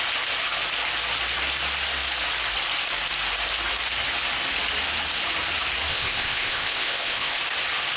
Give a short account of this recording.
Fontaine circulaire à jet ascendant, place de Coëtquen à Rennes (35000) France. Réalisée par Claudio Parmiggiani en 1992. Une Fontaine. Limite des flammes devastatrices de lincendie de 1720, la place de Coëtquen encadre la fontaine doù surgit leau pour redonner la vie. Une base circulaire, un fût couronné dun anneau, la fontaine apparait tel un puit de granit bleu. Une tête de muse endormit, taillée en marbre blanc, repose à fleur deau en son centre.